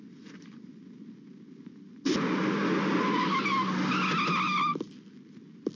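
Car tyres screeching in a skid: a loud squeal that starts suddenly about two seconds in, lasts nearly three seconds and cuts off abruptly, over a faint low hum.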